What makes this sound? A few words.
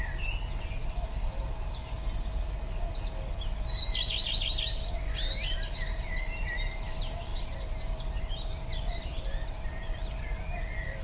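bird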